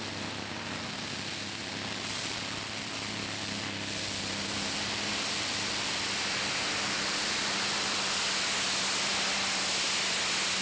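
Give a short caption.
Twin Allison V-1710 V12 aircraft engines of a methanol-fuelled modified pulling tractor running flat out under load while pulling the weight sled. A very loud, steady engine drone that builds slowly in loudness.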